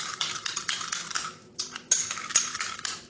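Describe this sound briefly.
A metal spoon beating yogurt in a small glass bowl: fast clinking and scraping against the glass, in runs with brief pauses between them.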